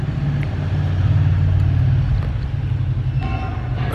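Steady low background hum with no distinct event, and a brief faint pitched sound near the end.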